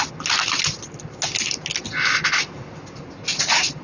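A trading-card pack wrapper being torn open and crinkled, in several short, crisp bursts of handling noise.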